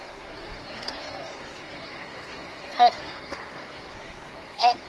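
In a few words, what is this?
metal detector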